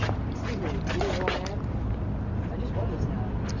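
Steady low rumble of street traffic, with faint voices talking and a few light clicks, and a voice saying "Oh" near the end.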